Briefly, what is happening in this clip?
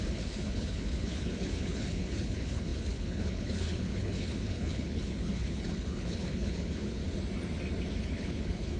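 Norfolk Southern freight train going by close at hand.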